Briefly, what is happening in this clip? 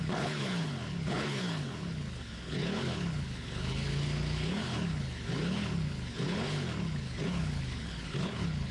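KTM 1290 Super Adventure's V-twin engine revving through an SC-Project titanium and carbon-fibre Adventure exhaust.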